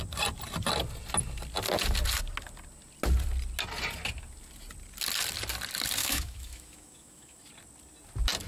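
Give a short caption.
Old wooden roof decking being pried up and broken out by hand: irregular knocks, cracks and splintering wood, with a couple of short lulls.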